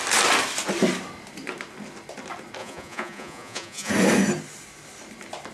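Flour being scooped and sprinkled onto a wooden worktop: scratchy rustling and scraping in the first second and again about four seconds in, with a few light knocks between.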